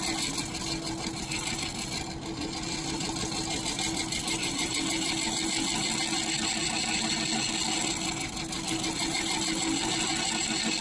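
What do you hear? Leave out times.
Wood lathe spinning a large maple disc, with a few light clicks.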